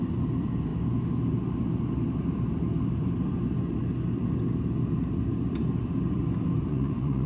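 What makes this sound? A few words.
background noise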